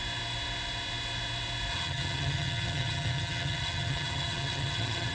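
Steady electric machine hum in a workshop, several fixed tones over a low drone that swells slightly partway through.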